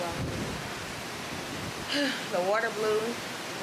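Steady rushing noise of wind and sea on an open ship's balcony, with a woman's voice speaking briefly over it twice.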